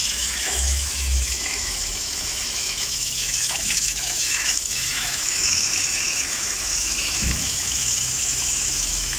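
Water running and splashing over freshly picked herb leaves as they are rinsed by hand: a steady gushing hiss. A couple of low thumps about half a second in.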